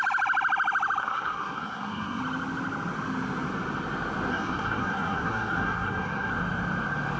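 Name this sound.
siren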